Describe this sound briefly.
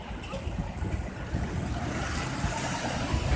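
City street traffic, cars passing through an intersection, recorded on a smartphone's microphone that sounds overloaded and is buffeted by light wind.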